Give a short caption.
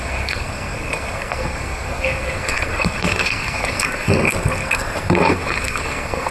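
Close-up chewing and biting of a mouthful of rice with crispy pork belly and chili sambal: irregular crunches and wet mouth clicks.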